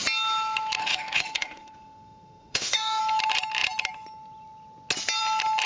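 Three shots from an integrally suppressed .44 Magnum bolt-action rifle, about two and a half seconds apart, each followed at once by the long ring of a struck steel target that fades slowly.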